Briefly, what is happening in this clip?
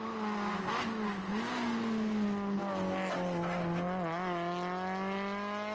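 Rally cars at full speed on a tarmac stage, one after another: engines revving hard and climbing through the gears, the pitch dropping back at each upshift, with sudden jumps in sound as one car gives way to the next.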